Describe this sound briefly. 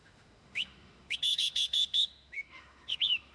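Red-whiskered bulbul singing.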